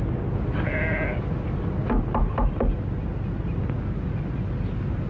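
An animal bleating twice, then four quick, sharp knocks in under a second.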